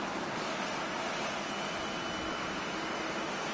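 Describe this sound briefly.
Steady jet engine noise from a Boeing 777 airliner rolling along the runway.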